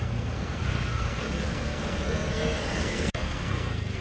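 A small motorcycle engine running steadily while riding in traffic, heard with road and wind noise. The sound breaks off sharply about three seconds in, then the low rumble carries on.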